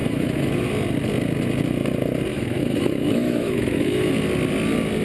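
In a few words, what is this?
dirt bike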